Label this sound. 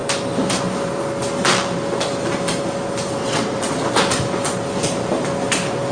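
knocks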